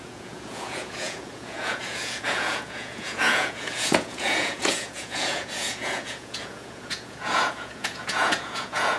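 A boy breathing hard in a string of irregular gasps and sharp breaths, the loudest near the end.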